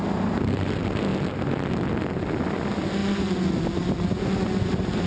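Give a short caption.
X8 coaxial multirotor's eight electric motors and propellers running loudly, heard from a camera mounted on the aircraft.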